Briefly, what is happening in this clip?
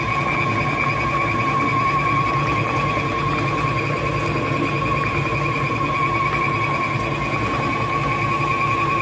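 KitchenAid stand mixer running steadily with a constant whine, its beater churning cream cheese and sugar in a steel bowl.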